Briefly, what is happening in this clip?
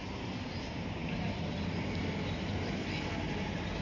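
Steady, even din at a roadside street-food cart, traffic and stall cooking noise mixed, with a low hum underneath.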